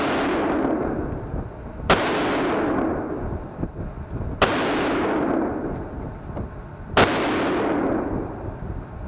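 Four loud gunshots, about two and a half seconds apart, each ringing out and dying away over about a second in the reverberant hall of an indoor shooting range.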